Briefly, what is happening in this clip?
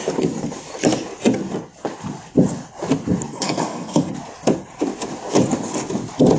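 Irregular knocks, clicks and rustles from handling a wiring harness and its plastic connector over an LCD TV's sheet-metal back chassis and inverter board.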